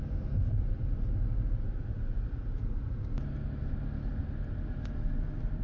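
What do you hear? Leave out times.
Car driving, heard from inside the cabin.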